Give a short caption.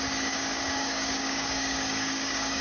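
Bench grinder with a wire wheel running steadily, an aluminium piston held against the wheel to clean it: a steady motor hum under a dense, even scrubbing hiss.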